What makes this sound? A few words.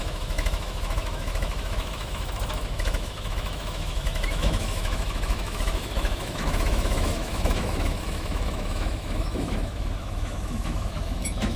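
tractor engine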